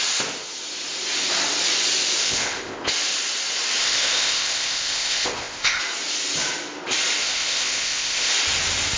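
MIG welder arc hissing and crackling as steel plate is welded, in several runs broken by short pauses where the arc stops and restarts.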